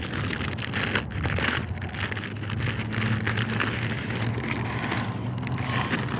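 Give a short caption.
Paper sandwich wrapper crinkling and crackling as hands tear it open.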